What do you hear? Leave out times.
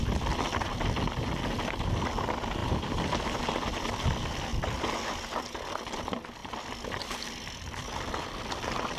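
Mountain bike descending a dirt trail at speed: wind buffeting the microphone over the rumble of the tyres on dirt and rock, with frequent rattles and knocks from the bike.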